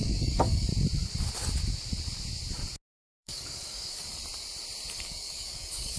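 Cicadas chorusing, a steady high-pitched buzz. A low rumble sits under it for the first three seconds, and the sound cuts out for about half a second at an edit before the buzz carries on.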